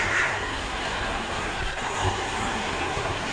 Narrowboat on the River Lea
Narrowboat passing by on the River Lea
Hoddesdon, Essex, UK